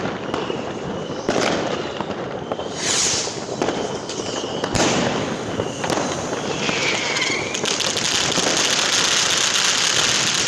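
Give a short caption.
New Year's fireworks and firecrackers going off.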